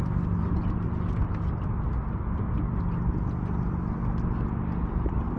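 Wind buffeting the microphone on an open boat over a steady low hum, with scattered light clicks and knocks from gear being handled.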